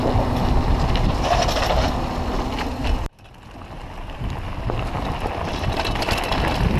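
Mountain bike being ridden, with wind rushing over the helmet camera's microphone and the bike rattling and clicking over the ground. The sound cuts off abruptly about halfway through, then fades back in.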